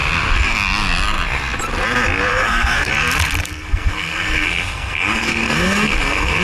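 Yamaha YZ250 two-stroke motocross engine revving up and down as the rider works the throttle around the track, with wind buffeting the microphone. The engine note drops briefly about three and a half seconds in as the throttle closes, then climbs again.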